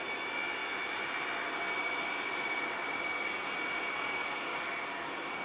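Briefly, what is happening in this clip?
Antonov An-124's four Progress D-18T turbofan engines running, a steady rushing noise with a high, even whine over it.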